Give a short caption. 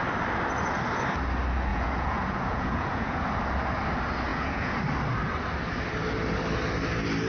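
Dense traffic on a multi-lane highway: a steady rush of tyres and engines from passing cars and buses.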